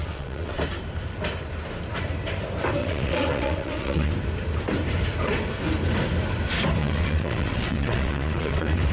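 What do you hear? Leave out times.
A cut of covered hopper cars being shoved slowly past at close range, the wheels clicking and clanking irregularly on the rails over a low rolling rumble.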